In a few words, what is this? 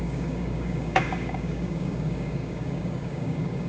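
room hum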